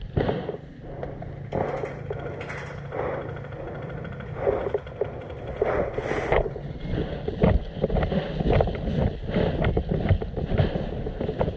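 Rustling, scuffs and knocks of a worn action camera as its wearer crouches and then moves among tyre stacks, with irregular knocks coming thicker in the second half.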